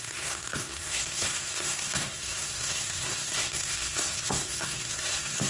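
Garlic egg fried rice sizzling in a hot pan as it is stirred and tossed with a wooden spatula. A steady hiss runs under a few sharp taps of the spatula against the pan, the loudest about two seconds in.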